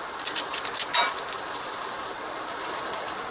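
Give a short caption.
Loose metal motorcycle parts clinking and rattling as they are handled during rear wheel refitting.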